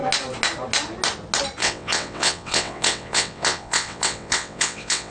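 Hand hammer forging a red-hot leaf-spring steel billhook blade on a small anvil block: a steady rhythm of a little over three blows a second, each with a short metallic ring.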